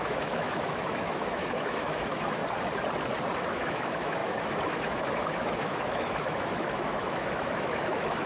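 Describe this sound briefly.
A shallow forest stream flowing over rocks: a steady, unbroken rush of running water.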